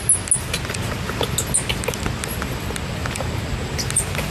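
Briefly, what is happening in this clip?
Newborn long-tailed macaque squeaking.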